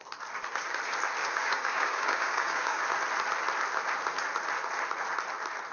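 An audience applauding: many hands clapping together, starting a moment in, holding steady, and dying away near the end.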